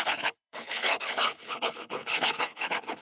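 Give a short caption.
Marker drawing on a white surface: quick scratchy strokes in irregular bursts, with short pauses between them.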